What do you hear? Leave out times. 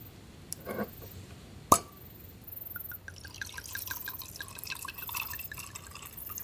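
Wine bottle being uncorked with a lever corkscrew.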